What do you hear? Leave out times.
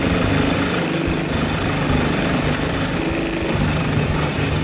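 DEMATRON DM-2210 programmable pattern sewing machine running steadily as its needle stitches heavy webbing held in the clamp.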